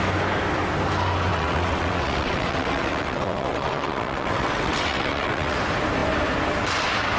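Ice hockey play echoing in an indoor rink: a steady wash of skates scraping the ice under a low hum, broken by several sharp knocks of sticks, puck and boards.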